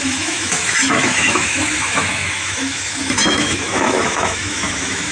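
Palm-fruit fritters deep-frying in hot oil in a steel karahi: a steady sizzle, with a metal spatula clinking and scraping against the pan several times.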